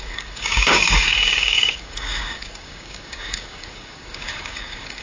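An airsoft rifle firing a short full-auto burst of about a second, a rapid even rattle opened by a sharp crack.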